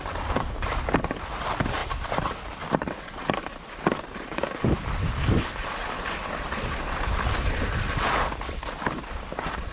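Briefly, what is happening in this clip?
Skis hissing and scraping over snow on a downhill run, with wind buffeting the microphone.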